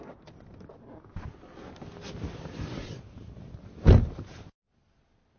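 Rustling and movement, then a Toyota car door slams shut with one heavy thud about three and a half seconds in, after which the sound cuts off abruptly.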